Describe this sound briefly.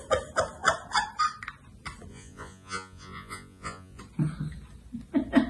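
An elderly woman laughing quietly.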